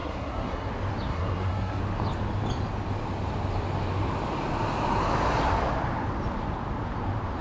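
Street traffic: a steady low engine hum, with a passing vehicle whose noise swells and fades a little past the middle.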